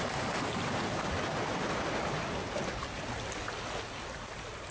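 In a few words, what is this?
waves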